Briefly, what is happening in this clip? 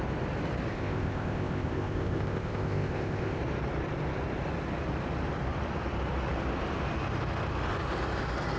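Steady road traffic noise from a busy highway: vehicle engines and tyres.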